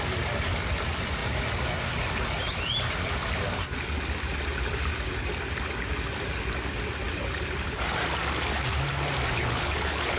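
Water running and trickling steadily over a rock pondless waterfall, louder from about seven and a half seconds in. A small bird chirps briefly near the start and again about two and a half seconds in.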